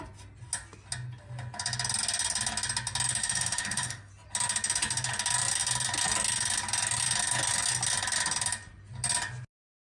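Crane winch of a 1950s Tri-ang pressed-steel toy tow truck being cranked, its ratchet pawl clicking rapidly over the gear teeth. The clicking comes in two long runs with a short break about four seconds in, and a brief last burst near the end.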